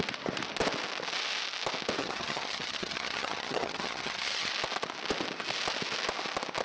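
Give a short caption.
Class II consumer fireworks going off in a continuous volley: dense, rapid pops and bangs follow one another without a break as aerial shells and stars burst.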